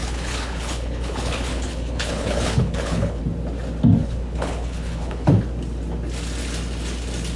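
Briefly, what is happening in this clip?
Food packages and containers being handled and rustled at an open refrigerator.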